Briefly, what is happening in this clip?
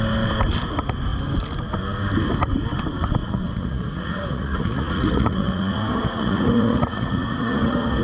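Tiger Shark 640 jet ski's two-stroke engine running at speed, its note wavering and dipping as the craft skips over the chop, with water spray hissing against the hull and wind on the microphone.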